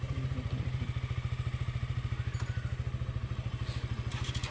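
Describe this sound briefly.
KTM Duke 200's single-cylinder four-stroke engine running at idle with a steady pulsing beat. The engine note swells a few times as the throttle is opened.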